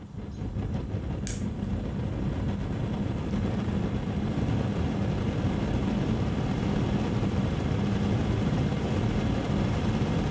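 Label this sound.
gas burner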